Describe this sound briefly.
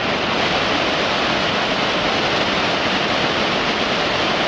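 Su-Uchkhan waterfall pouring into its rock pool: a constant, even rush of falling water.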